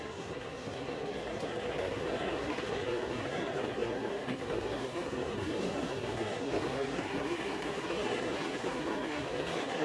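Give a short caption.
Freight train cars rolling past steadily: steel wheels clattering over the rails.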